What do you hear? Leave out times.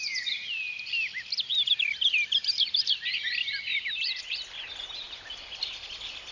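Birdsong.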